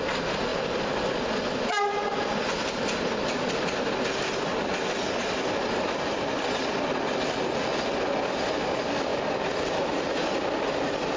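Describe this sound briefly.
A freight train of tank wagons rolls through at steady speed, with continuous rail noise and the clickety-clack of the wagon wheels.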